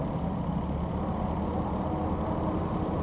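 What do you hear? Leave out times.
Kubota SVL90-2 compact track loader working dirt: its diesel engine runs steadily and rises and falls in pitch as it drives back and forth pushing soil, over a constant low diesel hum.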